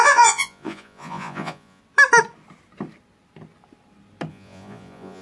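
Rubber squeeze toy squeaking: a quick run of high squeaks, then a second, shorter pair about two seconds later, followed by softer scuffs and rustling.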